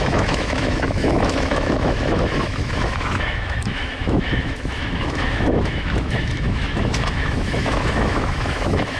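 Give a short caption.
Wind buffeting the microphone of a mountain bike riding fast down a dirt singletrack, with the tyres crunching over loose dirt and rocks and the bike clattering over the bumps.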